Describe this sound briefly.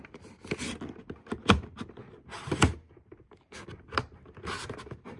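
Plastic pry cards scraping and grinding in the seam of an LG UltraFine 5K monitor's back cover, with irregular sharp clicks and knocks, as the hooks around its edge are worked loose.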